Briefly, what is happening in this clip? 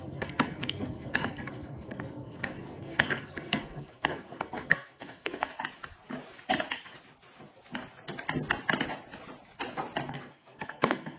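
People eating noodles with chopsticks.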